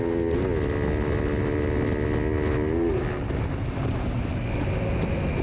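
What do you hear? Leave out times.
Suzuki Raider 150's single-cylinder four-stroke engine, breathing through a Koso EVO 30 mm flat-slide carburettor, under way.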